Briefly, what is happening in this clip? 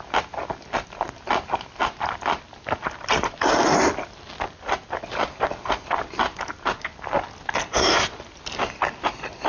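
Close-up mouth sounds of a man eating zhajiangmian noodles: quick wet smacking chews.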